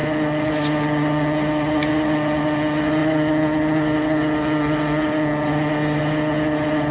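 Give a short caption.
Electric motors in the motor blocks of a USA Trains SD70 large-scale model locomotive humming steadily under load as the model pulls against a drawbar scale at a fixed throttle step.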